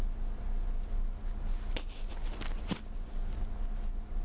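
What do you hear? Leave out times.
A woman holding back tears.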